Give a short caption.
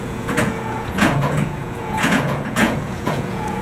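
Irregular knocks and clunks, about eight of them, over a steady hum aboard an electric train.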